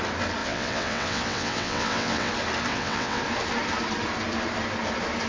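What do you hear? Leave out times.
Several small electric toy trains, a Lego train among them, running on their track loops: a steady whir of small motors with a rattle of wheels over the track.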